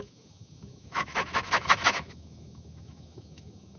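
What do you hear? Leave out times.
A heavy chopping knife cutting a banana stem on a wooden board.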